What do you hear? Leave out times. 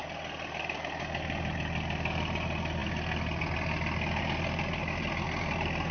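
Inboard diesel engine of a wooden ferry boat running at low speed while it comes alongside a pier.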